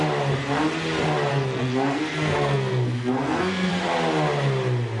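2018 Toyota Yaris 1.5-litre four-cylinder engine revved in repeated throttle blips through a full-bass NDK DK-03 V4 muffler, Drag S resonator and stock header. The exhaust note rises and falls with each blip and drops lower toward idle near the end.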